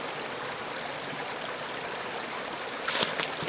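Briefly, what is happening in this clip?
Small woodland creek running steadily, faint.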